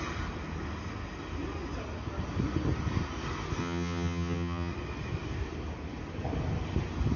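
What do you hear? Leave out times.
Steady low background rumble.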